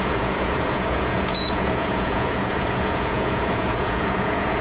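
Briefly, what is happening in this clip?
Steady hiss of vegetables simmering in broth in a foil-lined pan, over a low hum.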